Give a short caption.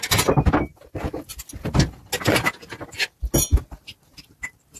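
Hands rolling grape leaves around a filling on a wooden cutting board.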